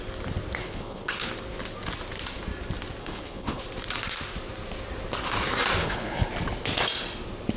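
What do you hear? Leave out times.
An old, crumbling rubber bicycle tire being peeled off a spoked wheel rim by hand: a run of clicks and several short rasping scrapes.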